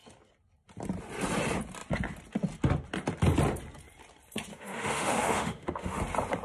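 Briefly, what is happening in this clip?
Handling noises: irregular rustling, scraping and knocking as things are moved about, with several longer stretches of scraping and rustling.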